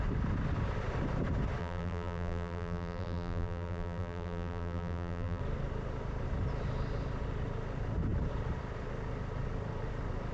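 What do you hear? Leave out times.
Road vehicle driving along a road: a steady engine and road-noise rumble.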